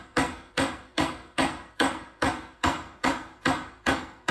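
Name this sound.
hammer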